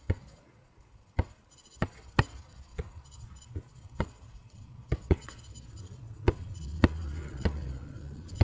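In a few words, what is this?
computer mouse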